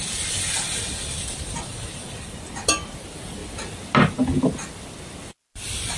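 A frying pan set down on a glass-top cooktop: one sharp clack about four seconds in, followed by a few lighter knocks as it settles, with a smaller click a second earlier.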